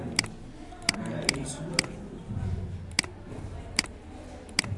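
Computer mouse clicking: about seven short, sharp clicks at uneven intervals, over a faint low room murmur.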